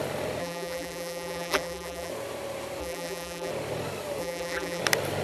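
Honda Gold Wing motorcycle's flat-six engine running at low speed, swelling twice as the bike is eased along and turned on gravel, with two sharp clicks.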